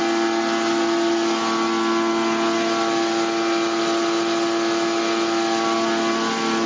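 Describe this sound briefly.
Pneumatic conveyor running steadily with a droning hum and whine.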